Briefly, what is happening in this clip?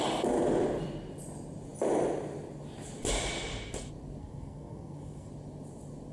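Loaded barbell rattling and clanking, with the lifter's shoes slapping the platform, through a snatch and a further lift overhead.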